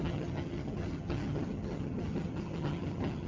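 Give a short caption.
New York City subway train on elevated track running into the station alongside the platform.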